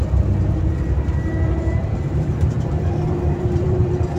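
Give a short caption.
Bus engine heard from the driver's cab.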